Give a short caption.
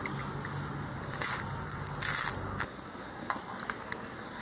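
Coconut husk fibres torn off by hand with sharp tearing strokes.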